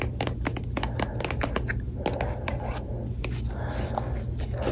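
Fingers and long nails handling a plastic squeeze tube close to the microphone: irregular small clicks and scratching as the tube is turned over.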